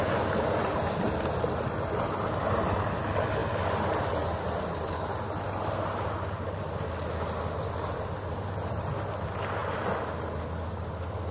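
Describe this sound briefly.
Harbour water washing against the shore in slow, irregular swells, over a steady low hum.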